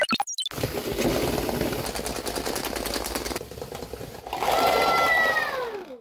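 Small geared motors of a WhalesBot building-block robot whirring with fast fine clicking. About four and a half seconds in comes a louder burst with a tone that falls in pitch, as a tower of plastic cups is knocked over. A single thump comes right at the end.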